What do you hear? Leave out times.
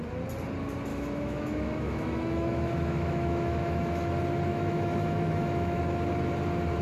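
Volvo B7TL double-decker bus's diesel engine and loud cooling fan heard from the upper deck as the bus pulls away.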